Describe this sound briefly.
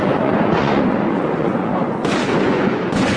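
Professional aerial fireworks display.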